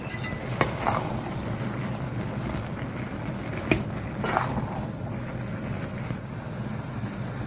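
Chicken and vegetable samosa filling sizzling in a metal pan while a spatula stirs it, with a few sharp scrapes and taps of the spatula against the pan, the sharpest about four seconds in.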